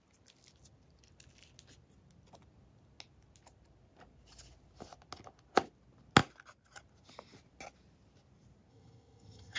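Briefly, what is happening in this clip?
Slime being handled by hand, with scattered short sticky pops and tearing crackles as it is pulled and squeezed.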